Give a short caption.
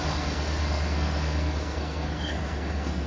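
Freight train passing close by.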